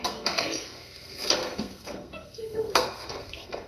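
Tableware handled on a wooden table: a small bowl and utensils clinking and knocking, about five separate knocks over a few seconds.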